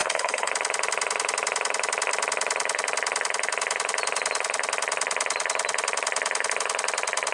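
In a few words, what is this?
compressed-air motor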